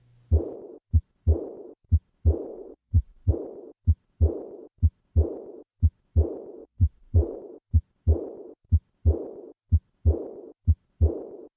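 Heart sounds heard through a stethoscope, a pair of short thuds about once a second, with a blowing murmur that fades away after the second sound of each beat. This is the early diastolic murmur of aortic insufficiency.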